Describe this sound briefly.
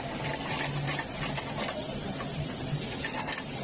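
Vegetables frying in a frying pan, stirred and scraped with a wooden spatula in short irregular scrapes and taps, over a steady low hum.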